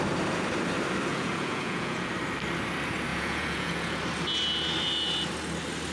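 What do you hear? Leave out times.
Road traffic on the highway below.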